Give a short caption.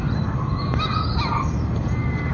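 Birds calling.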